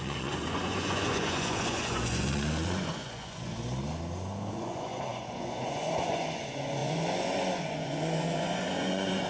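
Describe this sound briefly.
Toyota Tacoma pickup's engine revving up and down again and again as the truck spins its wheels round through deep mud.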